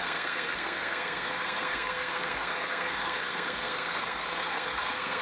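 Electric stand mixer running steadily with its whisk, beating the egg-yolk and maple-syrup base while butter is added for French buttercream. The motor noise cuts in suddenly just after the start.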